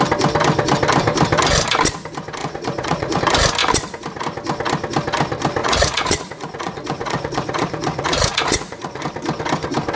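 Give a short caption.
1915 Root & VanDervoort 1.75 hp hit-and-miss engine running.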